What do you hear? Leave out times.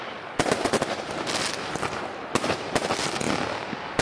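Aerial fireworks bursting in rapid succession: a dense run of sharp bangs over continuous crackling.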